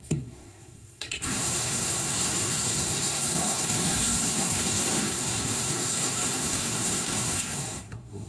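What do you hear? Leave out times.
Small electric motor driving a Lego Technic gearbox.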